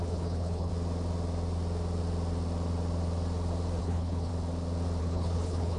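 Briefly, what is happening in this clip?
Light aircraft's engine and propeller droning steadily in cruise, a loud, unchanging low drone heard from inside the cabin.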